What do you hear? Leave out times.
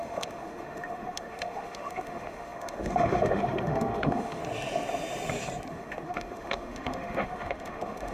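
Scuba diver breathing through a regulator, recorded underwater.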